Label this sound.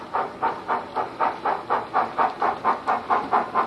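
model train sound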